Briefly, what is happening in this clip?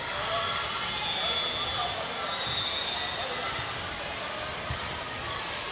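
Indoor volleyball play in a large gym hall: the ball being hit and bouncing, and sneakers squeaking on the hardwood court, over the talk and shouts of players and spectators.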